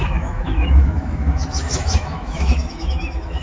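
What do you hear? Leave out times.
Small birds chirping in several quick runs of short, repeated high notes, over a low steady rumble.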